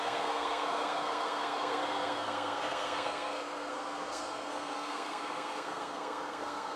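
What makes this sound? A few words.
RC model motor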